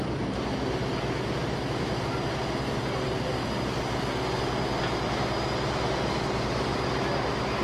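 Car ferry's engines running steadily while under way: a low, rapid throb and hum beneath a constant rushing noise.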